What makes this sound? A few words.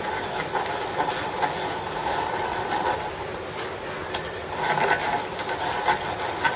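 drill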